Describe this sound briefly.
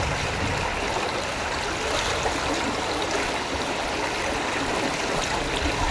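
Running water flowing steadily, an even rush without breaks.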